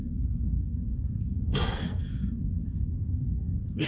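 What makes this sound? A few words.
breathing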